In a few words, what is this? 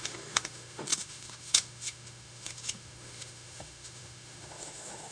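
metal contacts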